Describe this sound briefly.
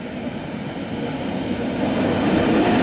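PKP Intercity passenger train, an electric locomotive hauling coaches, running past.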